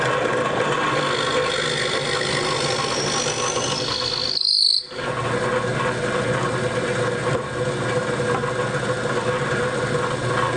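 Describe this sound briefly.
Bench drill press running steadily, its bit boring bolt holes through a wooden 2x4 handle.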